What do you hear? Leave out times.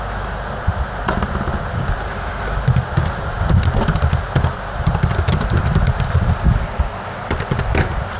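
Computer keyboard being typed on.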